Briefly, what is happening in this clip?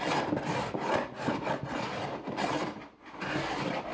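Steel hand plane shaving a wooden table top flat, a quick run of rasping strokes of blade on wood.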